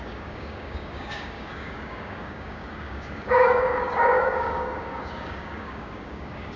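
A single pitched animal call, about a second long, rising out of a steady low background rumble about three and a half seconds in.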